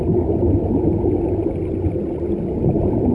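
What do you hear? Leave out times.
Muffled underwater noise picked up by a submerged camera.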